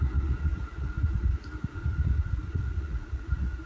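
Ceiling fan running on its slow low speed: a faint steady motor hum over an uneven low rumble of moving air.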